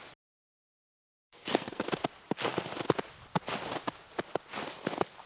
Sound effects > Human sounds and actions
The snowy season has arrived; Recording of footsteps in crunchy snow (slight wind) Recorded with the Sennheiser MKE600 on a Zoom H4n Pro
zoom, foley